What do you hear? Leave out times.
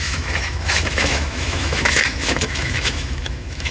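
Old paper envelopes and documents being rifled through by hand: irregular dry rustling and crinkling.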